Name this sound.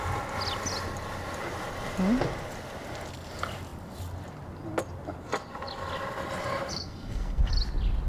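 machine hum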